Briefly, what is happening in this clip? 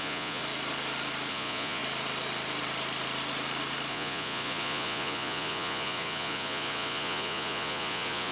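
Wood-Mizer hydraulic portable bandsaw mill running steadily, its engine humming under the hiss of the band blade cutting through a red oak log.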